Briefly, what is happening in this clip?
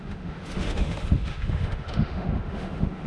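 Gusty wind buffeting the microphone: an uneven low rumble that swells and dips.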